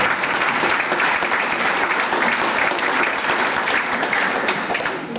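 Audience applauding: many hands clapping in a dense patter that tails off near the end.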